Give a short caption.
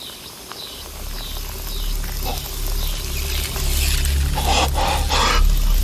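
A low rumbling drone swells steadily louder.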